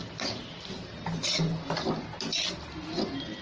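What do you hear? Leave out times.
Grated bottle gourd sizzling in hot ghee while a metal spatula stirs it, scraping and clicking against the pan. The sizzle fades after about half the time, leaving mostly sharp spatula clicks against the pan.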